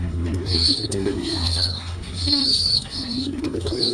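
Domestic racing pigeons cooing over and over in a loft, low warbling coos one after another, with a high thin chirp repeating about once a second over a steady low hum.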